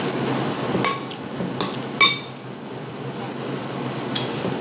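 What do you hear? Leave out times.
Metal cutlery clinking against a ceramic plate.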